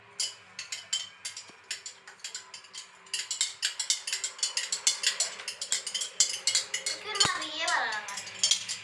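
A metal spoon stirring coffee in a glass coffee-machine carafe, clinking against the glass. The clinks are sparse at first, then come quick and irregular and louder from about three seconds in.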